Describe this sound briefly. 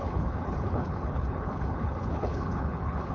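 KiHa 66 diesel railcar under way: steady engine and running noise, with a few faint clicks scattered through it.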